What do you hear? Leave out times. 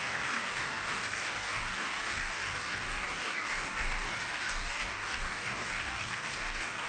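Audience applauding a performer's entrance.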